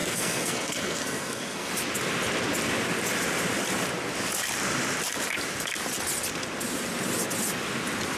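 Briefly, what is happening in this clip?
Steady rushing of wind and surf.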